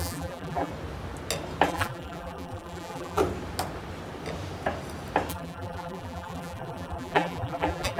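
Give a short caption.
Metal serving utensil and steel pot clinking against a glass bowl while thick rice kheer is served into it.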